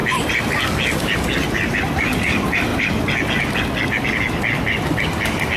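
A bird giving a long, even run of short high calls, about five a second, over a low background rumble.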